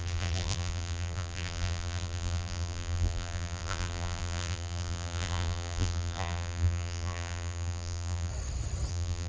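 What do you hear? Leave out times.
Outdoor ambience: a steady low rumble with scattered crackles and snaps of dry leaves and twigs as monkeys move through cut branches and leaf litter, plus a few faint high chirps.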